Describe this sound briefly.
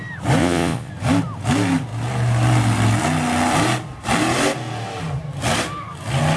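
Monster truck engine revving hard in a string of quick throttle bursts, its pitch swinging up and down again and again.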